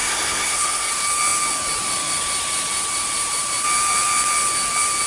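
Small vertical bench belt sander running steadily, its motor and belt giving a constant whine over a hiss, with the work lifted off the belt. The sound cuts off abruptly near the end.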